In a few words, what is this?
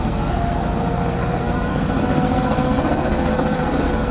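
toy washing machine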